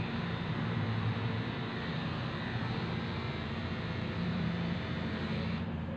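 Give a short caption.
Corded electric pet clippers buzzing steadily as they trim a dog's head fur.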